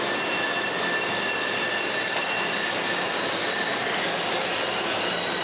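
Boston Green Line light rail train of Type-7 and Type-8 cars standing at an underground platform: a steady loud rush of running equipment and station noise, with thin high whining tones that come and go and a brief click about two seconds in.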